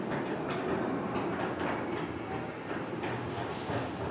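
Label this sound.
knocking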